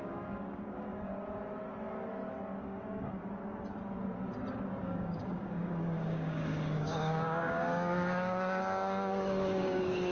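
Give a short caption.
BRDC British Formula 3 single-seater race car engine at high revs on track.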